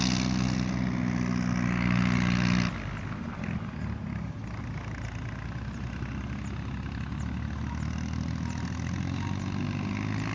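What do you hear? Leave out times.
Yanmar YM3000 tractor's three-cylinder 3T84 diesel running under load while powering a round baler through rice straw.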